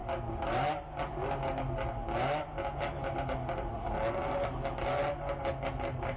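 Several Melkus RS 1000 sports cars with Wartburg three-cylinder two-stroke engines idling and being revved in a queue. The engine pitch rises and falls several times, with sharp crackles throughout.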